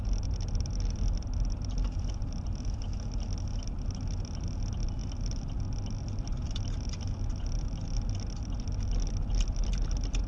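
Steady low rumble of road and engine noise inside a moving car's cabin, with a few faint sharp clicks in the second half.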